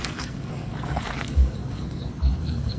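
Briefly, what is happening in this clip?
Low thumps and handling noise on the microphone, about four of them, as a fishing rod is worked into shallow marsh water among reeds.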